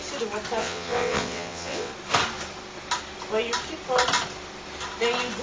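Irregular light clicks and knocks of a hairbrush and hands against a plastic basin while a wig is washed and detangled in shampoo water.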